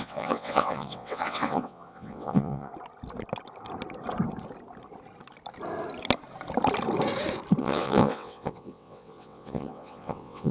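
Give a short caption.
Water sloshing and gurgling, heard partly underwater, as underwater hockey players swim and dive.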